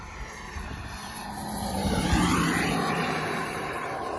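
Kingtech K100 model jet turbine in a Scorpion RC sports jet flying past: the engine sound swells to its loudest about two seconds in and then eases, its pitch falling as it goes by, with a thin high turbine whine above.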